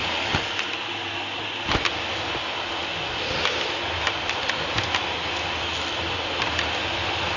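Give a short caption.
Dyson DC40 upright vacuum cleaner running steadily over a hard floor, with scattered sharp clicks and crackles as bits of grit and debris are sucked up.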